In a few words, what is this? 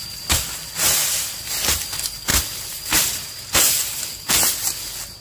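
impacts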